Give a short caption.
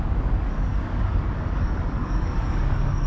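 City road traffic.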